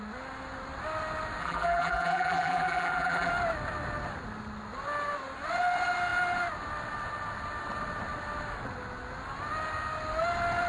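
Brushless inrunner electric motor (3660-size, 3180 kV, water-cooled) driving the water-jet pump of a radio-controlled jet ski, heard from on board: a high whine that climbs and falls with the throttle, loudest about two seconds in and again around six seconds, and climbing again near the end, over the rush of water and spray.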